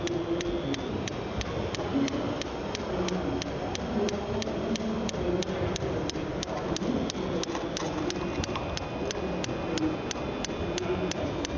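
Hydraulic breaker hammer on a radio-controlled model excavator chattering against the ground, a steady rapid run of sharp clicks about four a second. A murmur of hall background noise sits behind it.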